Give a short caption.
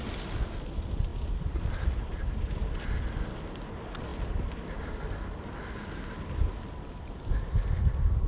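Wind buffeting the microphone of a bicycle riding along a paved trail, a low rumble that rises and falls in gusts.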